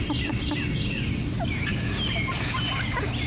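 Cochin hens clucking softly while foraging, a few short calls about half a second in, with short high chirps scattered through.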